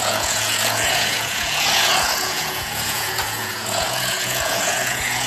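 Hot Wheels electric slot cars whirring around the plastic track, the whir swelling twice as the cars speed along, over a steady low hum.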